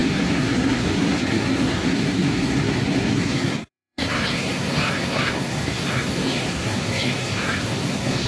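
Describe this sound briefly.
Birds chirping.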